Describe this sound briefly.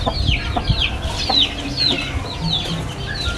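Chickens clucking, with a few low calls standing out, over a near-constant chatter of short, high, falling chirps.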